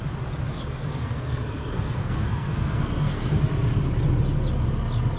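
Low rumble of a passing motor vehicle, swelling to its loudest about three and a half seconds in.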